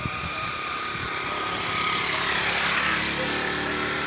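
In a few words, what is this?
motorcycle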